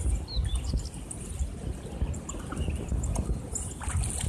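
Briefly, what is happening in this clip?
Water lapping and trickling against a bamboo raft on a river, over a low, uneven rumble.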